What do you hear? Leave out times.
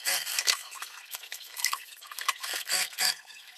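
Irregular rustling of cotton fabric with light clicks and taps as a lining seam is fed by hand through a sewing machine and plastic sewing clips are handled.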